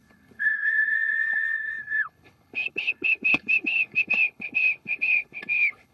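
A person whistling: one long held note that dips in pitch as it ends, then a quick run of short whistled pips, about four a second. A single sharp click comes near the end.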